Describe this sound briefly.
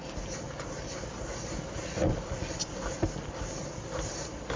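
Silicone spatula stirring flour into wet batter in a stainless steel mixing bowl: soft scraping and rubbing, with a few sharper knocks of the spatula against the bowl.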